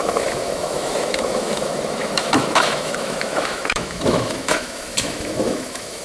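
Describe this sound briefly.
Skateboard wheels rolling on smooth concrete, with several sharp clacks of the board hitting the ground as tricks are popped and landed.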